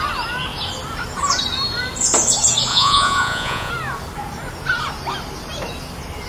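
Several songbirds chirping and singing, short rising and falling calls overlapping each other, busiest in the middle, with a single sharp click about two seconds in.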